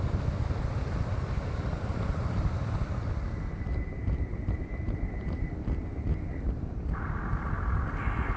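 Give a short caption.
Model train running along the track, heard from a camera riding on it: a steady low rumble from the wheels and motor.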